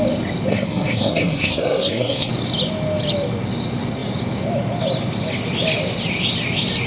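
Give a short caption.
Birds chirping and calling: a steady run of short, high chirps, with lower sliding calls coming and going.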